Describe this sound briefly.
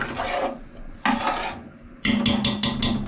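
A long steel ladle stirring and scraping in a large aluminium pot of rice, chicken and water, with repeated metal clinks and sloshing.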